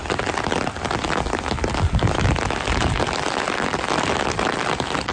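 Rain striking an umbrella held just above the microphone: a dense, irregular patter of sharp drop hits over a steady hiss of falling rain.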